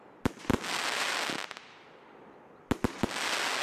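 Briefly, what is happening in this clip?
Primed Pyrotechnics Sky Breaker firework cake firing volleys of very loud salutes.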